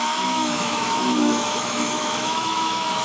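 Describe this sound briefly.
Random-orbital (DA) palm sander running while it is worked over primer on a car body panel: a steady whine that wavers slightly in pitch, with the hiss of the sandpaper on the primer.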